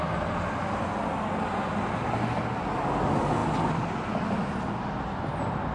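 Steady background vehicle and traffic noise: a low engine hum under an even rushing hiss.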